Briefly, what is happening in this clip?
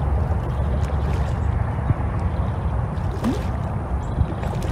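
A hooked redfish splashing and sloshing at the water's surface near the bank as it is played in on a rod, over a steady low rumble.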